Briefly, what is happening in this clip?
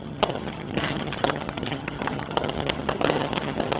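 Fireworks display going off without a break: rapid, overlapping bangs and crackling bursts.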